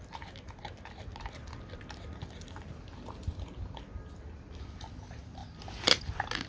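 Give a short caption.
A dog chewing raw turkey wings cut in half, the bones crunching between its teeth in irregular bites.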